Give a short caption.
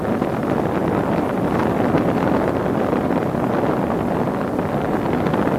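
Wind buffeting the microphone on a moving motorboat, with the boat's motor running steadily underneath.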